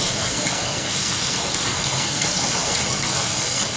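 Vegetables sizzling steadily on a hot flat iron griddle as they are stir-fried, with a few light clicks of metal spatulas.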